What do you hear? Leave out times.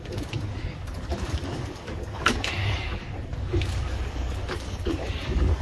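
Steady low rumble of the boat's engine and the sea, with scattered clicks and knocks from a heavy trolling rod and lever-drag reel as the handle is cranked against a big fish.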